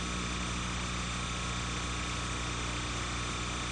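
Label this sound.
hum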